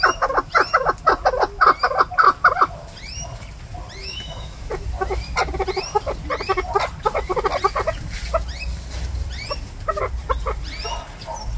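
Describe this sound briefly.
Chukar partridges calling: bouts of rapid, repeated clucking chuck notes.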